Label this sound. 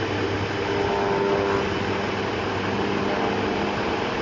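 engine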